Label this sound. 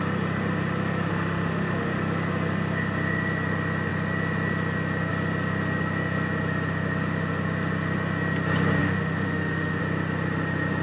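UTV engine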